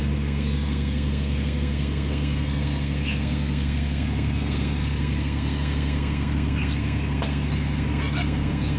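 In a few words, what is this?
machine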